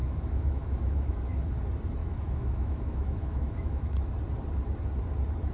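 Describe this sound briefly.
Interior noise of a Class 166 Turbo diesel multiple unit: the steady low rumble of its six-cylinder turbo-diesel engines and running gear as the train slows into a station, stands, and pulls away again.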